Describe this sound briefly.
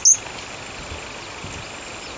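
Steady, high, pulsing chorus of crickets or cicadas.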